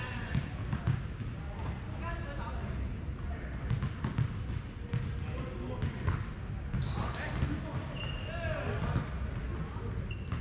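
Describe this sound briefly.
Echoing gym ambience: many players' voices talking and calling at once across a large hall, with a ball bouncing and being struck on the hardwood now and then, and a few short high squeaks.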